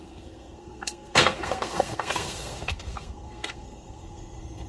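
Oven door opening and a disposable aluminium foil pan being set onto the oven's wire rack: a sharp clunk about one and a half seconds in, a rustling scrape lasting about a second, then a few light clicks.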